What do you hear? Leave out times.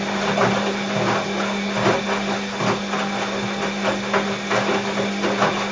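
Bosch WAB28220 front-loading washing machine turning its drum through one wash stroke. The motor hums steadily while the wet laundry tumbles and sloshes with irregular thuds.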